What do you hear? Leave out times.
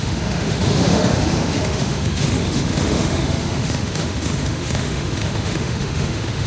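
Several small racing go-kart engines running together at idle, a steady mixed engine drone.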